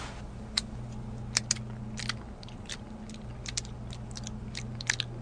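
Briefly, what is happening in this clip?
A person chewing a piece of chocolate candy.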